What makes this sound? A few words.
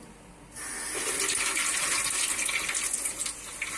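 water tap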